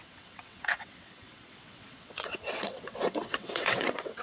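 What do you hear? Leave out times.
Close-up clicks, taps and scraping of small plastic and metal parts as a disassembled Sony SDR-SR200 camcorder and its LCD panel housing are handled with fingers and tweezers at a flex cable. The sound comes in three short clusters with quiet gaps between.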